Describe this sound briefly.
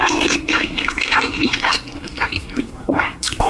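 Close-miked chewing of spicy ramyun noodles, with many small wet clicks, broken by two loud noodle slurps.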